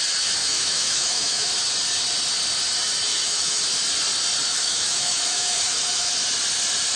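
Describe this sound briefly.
Handheld electric marble cutter with a diamond blade, water fed onto it, cutting through a marble slab: a loud, steady high-pitched whine over a hiss.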